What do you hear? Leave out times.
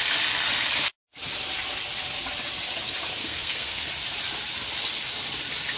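Tilapia frying in hot oil in a wok, a steady sizzle.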